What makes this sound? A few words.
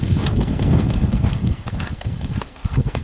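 horse hooves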